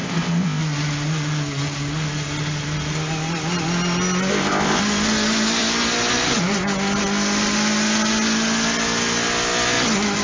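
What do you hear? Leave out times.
Race car engine heard from inside the cockpit under hard acceleration. Its pitch climbs and drops back in steps several times.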